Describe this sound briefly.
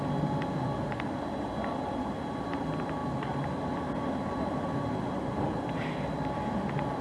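Fairground observation-tower ride running as its ring-shaped gondola climbs the mast: a steady mechanical hum with a thin whine.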